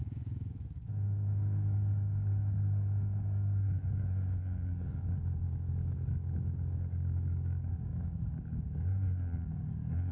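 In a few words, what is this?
motorcycle engine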